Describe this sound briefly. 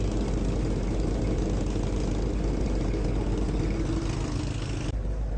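Tractor-powered groundnut thresher running steadily.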